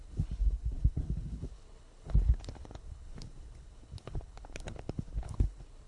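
Low thuds, bumps and light clicks of hands handling card packs and the box on a tabletop, irregular throughout, with the loudest thump about two seconds in and another sharp one near the end.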